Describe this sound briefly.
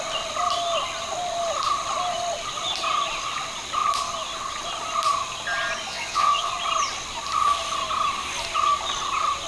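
A steady chorus of animal calls in the forest.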